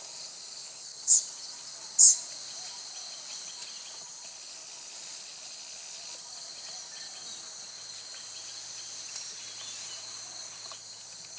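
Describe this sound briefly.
Steady chorus of forest insects buzzing in several high bands.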